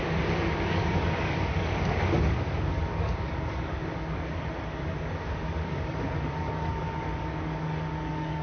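Seibu 2000 series field-chopper-controlled electric train heard from inside the passenger car while running: wheels on rail and a steady traction-motor hum with a faint high tone. The noise eases a little about two and a half seconds in.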